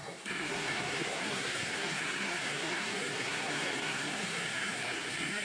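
Rushing water of a waterfall cascade pouring over rock: a loud, steady rush that starts abruptly about half a second in.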